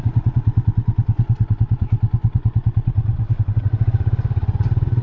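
Small underbone motorcycle's single-cylinder engine chugging at low revs as it pulls through mud, a steady throb of about ten beats a second, with a few light clicks near the end.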